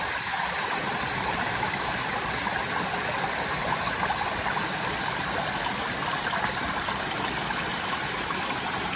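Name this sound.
stream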